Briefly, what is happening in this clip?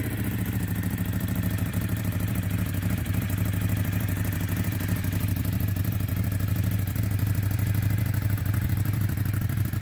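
Ducati Scrambler 1100's air-cooled L-twin, breathing through Arrow Pro-Race slip-on exhausts, is started: a brief crank.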